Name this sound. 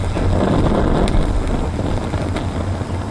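wind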